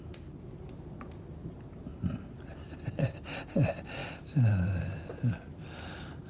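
A man sipping noisily from a small bowl, with short slurps and low, falling grunts and sighs between sips, starting about two seconds in.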